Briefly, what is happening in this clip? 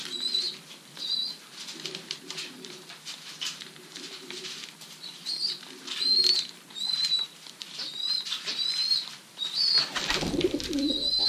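Racing pigeons cooing.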